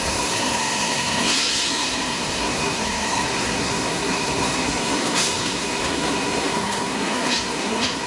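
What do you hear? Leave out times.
Steel bar peeling and straightening line running: a steady loud machine noise with a constant high whine, broken by occasional short metallic knocks.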